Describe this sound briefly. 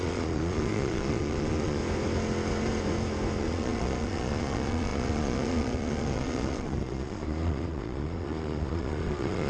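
Sportsman dirt late model race car's V8 engine running hard, heard from inside the cockpit. The engine note climbs slowly along each straight.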